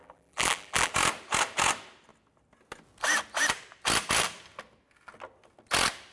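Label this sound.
power tool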